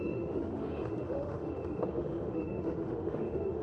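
Steady wind and road noise from a bicycle-mounted camera riding through city streets, with a thin, high, steady tone that breaks off and returns several times.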